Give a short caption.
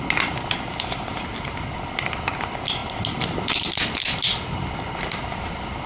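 Hard plastic Beyblade Burst parts clicking and scraping as they are pressed and twisted together by hand.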